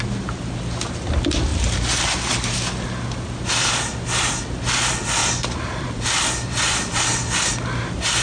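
A knock about a second in as the canvas is set down on the drying rack, then short puffs of breath blown through a straw onto wet acrylic pour paint, about two a second over the second half.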